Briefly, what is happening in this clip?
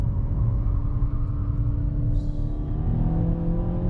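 Tuned Seat Leon Cupra 1P's turbocharged 2.0-litre four-cylinder engine under hard acceleration, heard inside the cabin.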